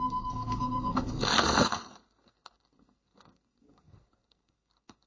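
A lorry's trailer reversing into a car and smashing its windscreen: a steady high tone over a low engine drone, then a loud crash about a second in, after which the sound falls away to faint scattered clicks and patter.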